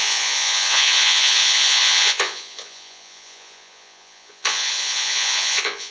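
Electric arc at an electrode in a cup of salt water, hissing steadily as it burns with a flame; the maker describes it as hydrogen ignited as it is freed at the arc. It cuts out with a sharp click about two seconds in, starts again with a click about two seconds later, and cuts out again after about a second.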